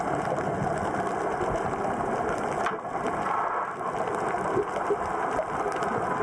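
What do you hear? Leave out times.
Muffled underwater noise picked up by a submerged camera.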